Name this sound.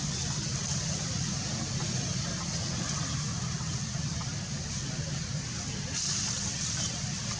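engine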